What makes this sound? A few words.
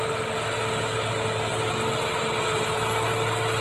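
bulldozer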